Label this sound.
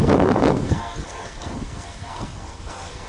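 wind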